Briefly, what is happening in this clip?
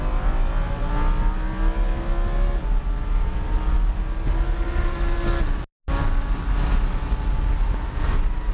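Lamborghini Huracán LP610-4's 5.2-litre V10 at full throttle, heard from inside the cabin, its note climbing through the gears while wind and road noise build at top speed.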